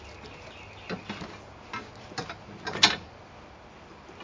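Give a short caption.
Steel cart frame parts knocking against each other and the plastic tub as they are handled and pulled out of the packing: half a dozen separate knocks.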